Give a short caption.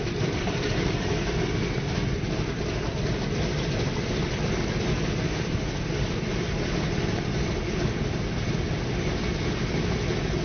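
B-17 bomber's Wright R-1820 Cyclone nine-cylinder radial engines idling steadily, with three of the four engines running.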